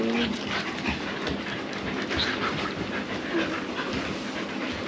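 Several dogs panting and moving about on a wooden floor, with a couple of short whines near the start and another about three and a half seconds in, over scattered clicks of claws on the boards.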